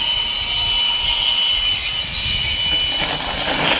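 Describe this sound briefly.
Electric shearing handpiece running as it clips through alpaca fleece, with a high steady whine that wavers in pitch and a few short knocks.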